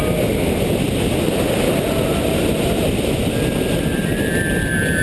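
Heavy wind rush on the microphone and the rumble of a Mack Rides steel hyper coaster train plunging down a steep drop at speed. A long held high note joins in about three and a half seconds in.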